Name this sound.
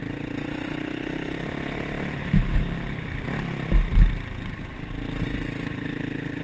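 dirt bike engine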